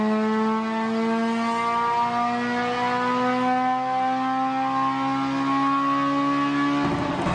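Stock Honda K20A2 four-cylinder in an Acura RSX race car, breathing through a 55 mm intake restrictor, at full throttle on a chassis dyno: the engine note climbs slowly and steadily through a power pull. Near the end comes a brief rush of noise, and the revs begin to fall as the pull ends.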